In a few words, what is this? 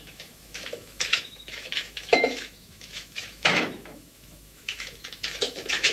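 clatter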